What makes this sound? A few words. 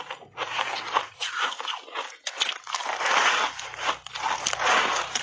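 ice crunching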